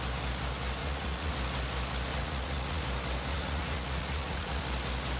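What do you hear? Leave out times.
Avro Shackleton's Rolls-Royce Griffon piston engines running on the ground after start-up, a loud low drone.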